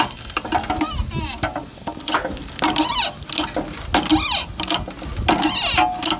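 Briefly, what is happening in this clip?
Hand-pumped 20-ton bottle jack, worked on its side with an extended handle, pressing the teeth of gang-nail truss plates into wood: irregular sharp clicks and creaks from the pumping, with a man grunting from the effort.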